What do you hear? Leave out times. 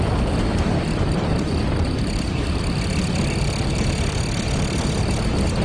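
Motorcycle engine running at speed on a race track, heard from an onboard camera under heavy wind rumble on the microphone, with a faint steady high whine.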